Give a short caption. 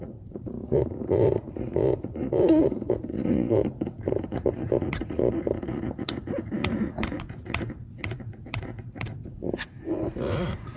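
Hand tools clicking, tapping and scraping against a John Deere 4440 water pump as its cover, stuck to the housing by gasket glue, is worked loose. The knocks are irregular.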